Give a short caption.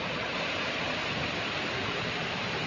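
Ten-metre waterfall: water falling and rushing steadily, an even noise that does not change.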